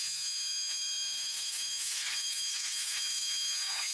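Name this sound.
pressure washer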